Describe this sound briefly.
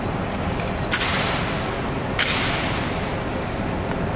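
Sharp cracks from the honor guards' rifle drill, rifles slapped and struck as they are swung and presented, each one echoing through the stone hall. There are four.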